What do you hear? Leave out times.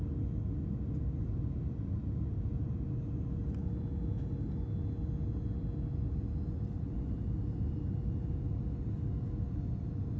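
Passenger jet cabin noise: the steady, loud rumble of the engines and airflow heard from inside the plane, with a constant hum.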